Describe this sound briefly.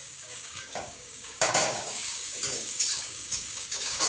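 Vegetables sizzling in a hot iron kadai on a gas burner while a metal ladle stirs and scrapes them, with repeated short clanks of ladle on pan.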